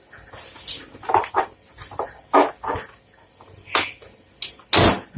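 Scattered light clicks and knocks from hands handling the boards and cables inside an opened LED TV, the loudest a sharp knock about five seconds in.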